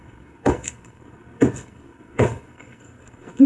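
A clear acrylic stamp block being pressed down onto paper on a craft mat, four short sharp knocks about a second apart, as a grid stamp is printed repeatedly across the page.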